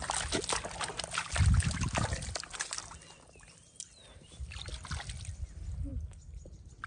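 Wet mud squelching and water sloshing as hands and feet work through a tidal mudflat, with crackling clicks over the first few seconds and a dull low thump about one and a half seconds in.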